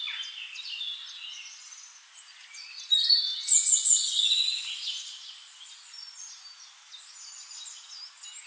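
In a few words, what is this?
bird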